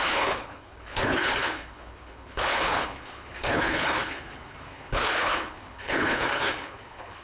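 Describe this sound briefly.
Refrigerator door being banged open and shut over and over.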